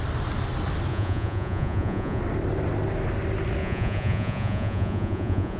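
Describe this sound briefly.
Steady road traffic noise with a deep, continuous rumble.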